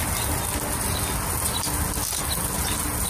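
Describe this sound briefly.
Steady low rumble of a lit gas grill with a few faint crackles from the grate.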